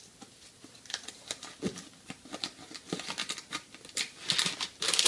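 Packaging crinkling and tearing as a drink can is unwrapped by hand. It starts about half a second in as scattered crackles and grows into denser, louder rustling near the end.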